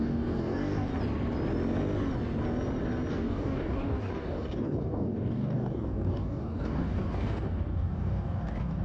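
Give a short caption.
A vehicle engine running under load, its pitch rising and falling with the throttle over a loud, steady rumble.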